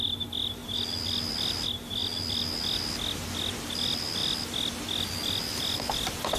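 Crickets chirping: a steady pulsed chirp about three times a second, with longer high trills breaking in now and then. A few sharp knocks near the end.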